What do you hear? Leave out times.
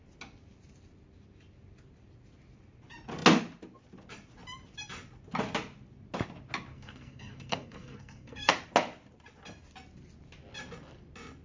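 Plastic covers and doors of an HP laser printer being handled and fitted back on: scattered sharp plastic clicks and knocks with quieter tapping between.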